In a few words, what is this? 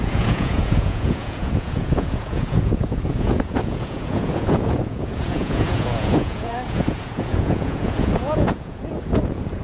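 ocean waves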